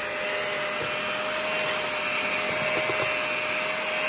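Electric hand mixer running steadily, its beaters creaming butter and sugar in a stainless steel bowl; the motor gives a steady whine over a whirring hiss.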